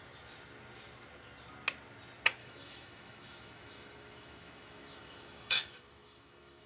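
Three sharp metallic clinks of tools and parts being handled on a sewing machine's clutch motor: two close together about two seconds in, and a louder, briefly ringing one near the end, over a steady low hiss.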